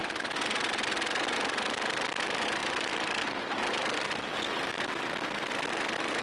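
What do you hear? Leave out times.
Small kids' racing kart engine heard from on board.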